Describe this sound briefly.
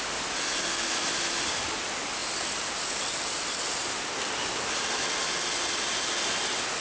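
Steady rushing of nearby flowing water.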